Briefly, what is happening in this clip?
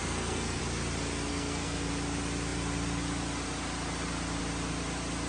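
Truck-mounted pressure-washing rig running: a steady engine and pump drone, with a constant hiss over it.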